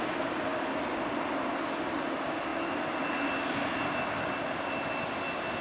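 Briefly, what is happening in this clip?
Boeing 777 freighter's twin GE90 jet engines running as it rolls along the runway: a steady jet rush.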